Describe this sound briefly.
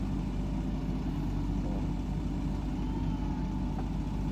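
JCB backhoe loader's diesel engine running steadily as the backhoe digs soil and swings round to tip it into a tractor trolley. A few short sharp knocks sound over it.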